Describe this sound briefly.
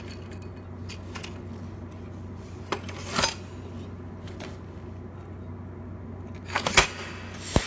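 Scattered light metallic clinks and taps as a TIG torch and steel filler rod are set against a flat steel bar, over a steady low hum.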